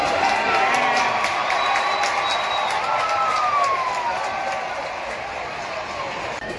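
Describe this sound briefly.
Baseball stadium crowd cheering and shouting at a ball put in play.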